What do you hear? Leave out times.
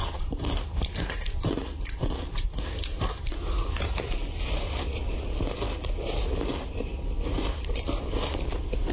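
A person biting and chewing crushed matcha ice, a rapid, continuous stream of crisp crunches.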